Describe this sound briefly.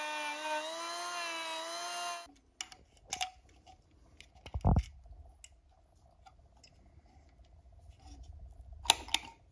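Cordless Milwaukee rotary tool fitted with a small wire brush, running steadily on an ignition coil's terminal post. Its whine wavers slightly in pitch.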